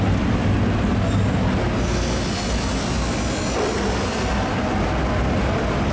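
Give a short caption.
Steady, loud, low machinery rumble with a constant hum.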